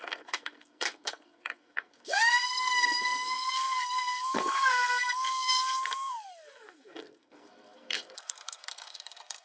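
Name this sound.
power tool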